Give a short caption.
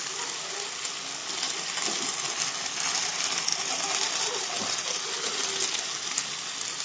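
Gizzards and liver (pota kaleji) sizzling in hot oil and masala in a kadhai: a steady frying hiss with scattered small pops and crackles.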